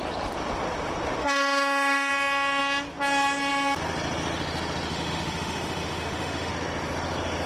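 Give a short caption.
Darjeeling Himalayan Railway toy train running along the track, heard from an open coach window, with a steady running noise and low hum.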